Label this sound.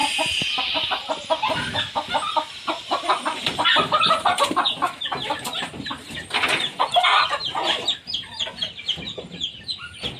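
chicken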